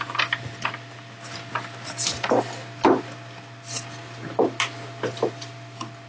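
Handling noise from a laptop camera being picked up and moved about: irregular knocks, taps and rubs against a wooden desk, over a steady low hum.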